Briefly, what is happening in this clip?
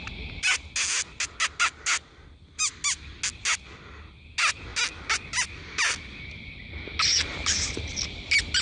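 A person squeaking with the lips to call in a fox: fast runs of short, high squeaks with pauses between them.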